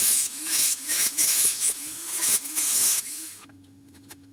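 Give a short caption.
A small handheld power tool running with a steady hum, cutting into the plastic hard body of an RC crawler to open up the wheel arches. Two long harsh cutting stretches.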